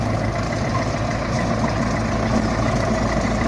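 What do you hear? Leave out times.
Engine of a miniature amusement-park train running steadily as the train moves along its track, a low, even hum.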